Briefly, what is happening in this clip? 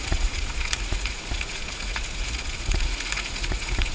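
Underwater ambience through a camera's waterproof housing: a steady low rumble with constant faint crackling and scattered sharp clicks, typical of a rocky seabed.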